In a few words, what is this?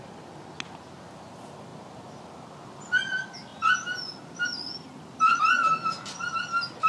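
dog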